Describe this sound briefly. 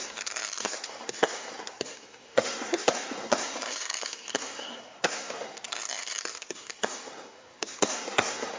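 Fireworks display: aerial shells bursting in quick succession.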